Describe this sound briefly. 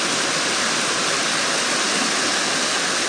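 River water cascading over rocks in a small waterfall: a steady, even rush with no break.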